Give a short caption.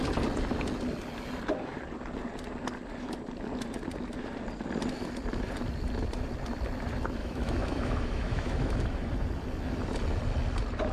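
Mountain bike riding fast down a dirt trail: wind rushing over the camera microphone and the knobby tyres rolling over dirt and roots, with short clicks and rattles from the bike over bumps.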